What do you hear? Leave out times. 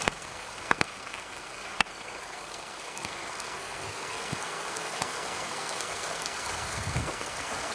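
Steady rain falling on wet pavement during a thunderstorm.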